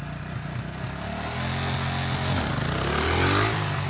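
Kawasaki KLX140G's four-stroke single-cylinder engine revving up, its pitch climbing steeply for about a second. About three and a half seconds in, the clutch is let out and the pitch drops as the bike pulls away under load.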